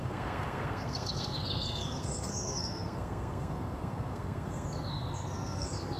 Contención Island Day 22 inner northwest - Walking to the sounds of Contención Island Day 22 Tuesday January 26th
The Poplars High Street Causey Street Linden Road
Cars bikes
and groups of schoolchildren pass
Rooftop woodpigeons chase
nod/bow
and tip in early courtship moves
Stained glass porch windows
soft blues and greys
A fan of dead ivy still clings
above the door of a front wall
North East England, England, United Kingdom, 26 January 2021